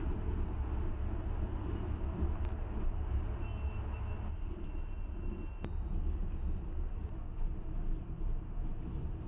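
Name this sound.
vehicle engine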